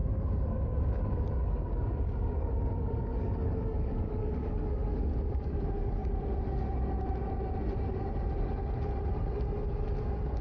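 Elevated train of the Market-Frankford El running on the steel viaduct overhead: a loud, steady rumble with a whine that slowly falls in pitch.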